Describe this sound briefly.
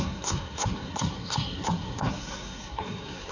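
Chef's knife slicing carrots into rounds on a wooden cutting board.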